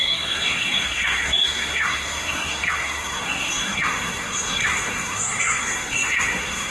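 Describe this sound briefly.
Wild birds calling and chirping in bushland, with many short high notes.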